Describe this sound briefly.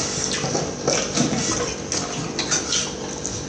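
Cleaver chopping on a wooden chopping board together with a wooden pestle pounding in a mortar: irregular knocks and taps.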